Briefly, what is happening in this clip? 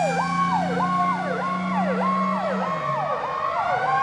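Fire apparatus sirens sounding together as the trucks respond.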